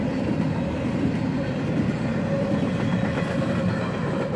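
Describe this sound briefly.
Empty intermodal well cars of a freight train rolling past close by: a steady loud rumble and clatter of steel wheels on the rails.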